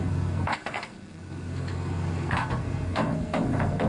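Steel cab door of an old blast drill being opened: a sharp metallic clank under a second in, then a quick run of knocks and clatters near the end as someone climbs into the cab. A steady low drone runs underneath and drops away briefly after the first clank.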